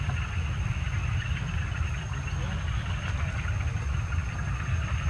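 Wind buffeting the microphone outdoors: a steady, fluttering low rumble, with a faint thin high whine above it.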